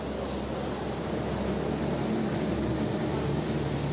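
A steady low motor drone over a rushing background noise, growing slightly louder about a second in and then holding.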